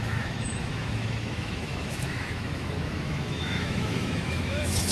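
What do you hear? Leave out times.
Room ambience in a crowded exam hall: indistinct voices over a steady low hum.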